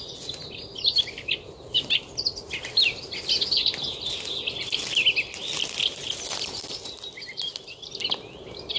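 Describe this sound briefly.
A songbird singing in bursts of quick, high warbling phrases.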